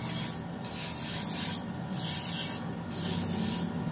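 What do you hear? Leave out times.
A steel knife blade being ground on a spinning grinding wheel, giving a harsh, hissing grind.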